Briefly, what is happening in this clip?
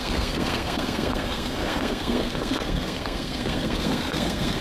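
Giant Trance 29 mountain bike riding over a leaf-covered dirt trail: tyres crunching through dry leaves, with frequent clicks and knocks from the bike over roots and rocks.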